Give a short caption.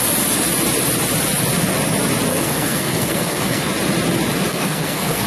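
HO-scale model train of old-style passenger coaches rolling past on layout track.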